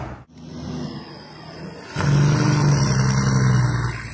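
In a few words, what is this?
truck horn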